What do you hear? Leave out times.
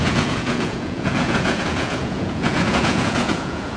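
Loaded freight cars of a mixed freight train, tank cars and covered hoppers, rolling steadily past close by. The wheels rumble on the rails with a regular clickety-clack.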